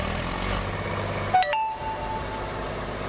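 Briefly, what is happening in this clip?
Mahindra tractor's diesel engine working under heavy load, straining to pull a log-laden trolley stuck in mud; the engine note rises and falls several times as the driver gives it throttle.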